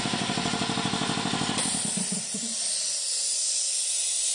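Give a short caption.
Speedaire 1WD71 10 HP two-stage air compressor running with a rapid, even pulsing.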